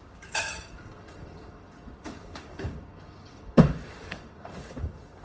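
A few knocks and scuffs from hands handling a large cardboard box of cookware, the loudest a sharp knock about four seconds in.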